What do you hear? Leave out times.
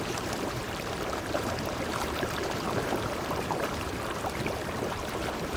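Mountain stream cascading between boulders into a rock pool: a steady, even rush and splash of water.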